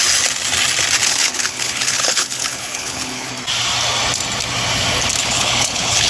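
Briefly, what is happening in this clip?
Shark upright vacuum running with its wand on carpet, sucking up confetti and small hard debris: waves of crackling and rattling as the bits rush up the tube, over the motor's steady hum.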